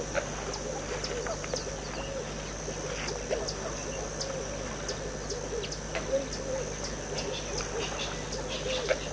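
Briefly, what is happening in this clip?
Natural waterhole ambience: a steady high-pitched insect drone.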